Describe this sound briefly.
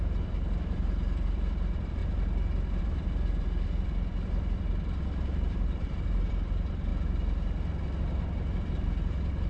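Fishing boat's engine running steadily at low revs, a constant low hum with no change through the stretch.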